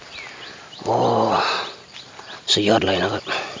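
A low-pitched human voice in two short utterances, about a second in and again near three seconds. Faint short high chirps of small birds are heard in the background.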